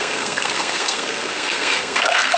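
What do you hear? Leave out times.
Water pouring from a hand pump's spout into a steel pot of wet leafy greens.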